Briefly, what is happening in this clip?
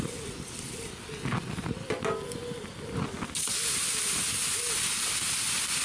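Ribeye steak sizzling on a hot steel griddle plate over a wood fire.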